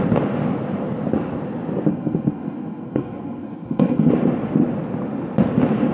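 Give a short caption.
Aerial fireworks shells bursting at a distance.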